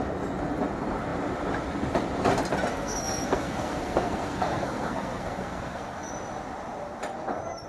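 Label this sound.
diesel train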